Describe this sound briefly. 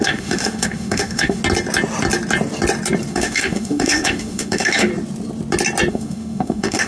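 Thin-walled metal part crushed under the ram of a bottle-jack hydraulic press.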